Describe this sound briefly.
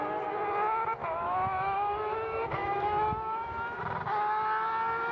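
Porsche 911 rally car's flat-six engine accelerating hard toward the listener at full throttle, its pitch climbing steadily and dropping sharply at three quick upshifts.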